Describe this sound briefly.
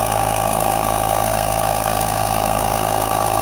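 Air pump running with a steady, even hum, supplying air pressure in place of boiler steam to drive a cutaway model steam locomotive's piston and valve gear.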